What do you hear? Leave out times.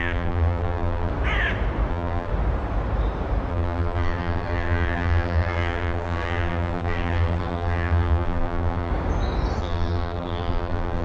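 Short series of harsh, crow-like bird calls, with higher calls later on, over a steady low rumble of background noise.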